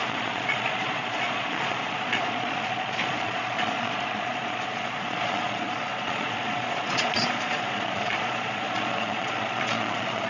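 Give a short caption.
Steady fan-like hum in a kitchen with a scattered few light clicks and taps.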